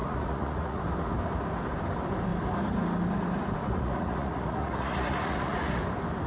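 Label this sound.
straight razor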